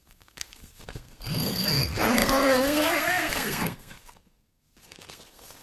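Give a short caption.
Tent door zipper pulled along its track to open and close the door.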